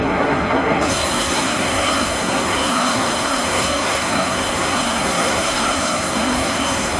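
GWR InterCity 125 high-speed train, its Mark 3 coaches and Class 43 power car 43094, rolling past with a steady rumble. A high-pitched metallic squeal of several steady tones joins in about a second in and holds.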